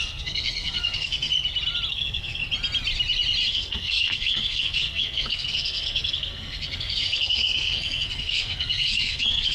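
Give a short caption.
A flock of black-bellied whistling ducks calling: many overlapping high, chattering whistles going on without a break.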